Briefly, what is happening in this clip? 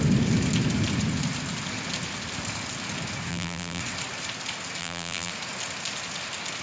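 Steady rain falling.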